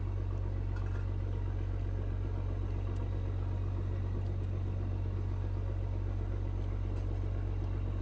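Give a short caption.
A fishing trawler's diesel engine running with a steady, loud, low drone that holds an even level throughout.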